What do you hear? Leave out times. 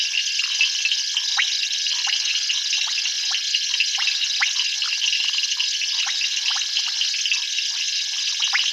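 Dense night chorus of calling frogs and insects: a steady high-pitched trilling made of many fast clicks.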